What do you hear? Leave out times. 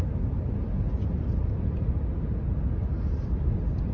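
Steady low road and engine rumble inside a car cruising on the highway.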